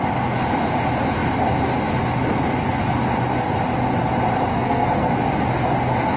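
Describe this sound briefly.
SRT Red Line electric commuter train heard from inside the car while running at speed on the elevated track: a steady rumble of wheels and running gear with a low, even hum underneath.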